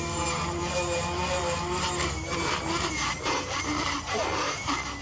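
Align T-Rex 600 RC helicopter's motor and main rotor giving a steady high whine, with a pulsing blade chop that comes and goes and a wavering pitch as it manoeuvres and climbs away.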